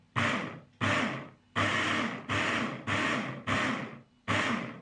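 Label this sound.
hand blender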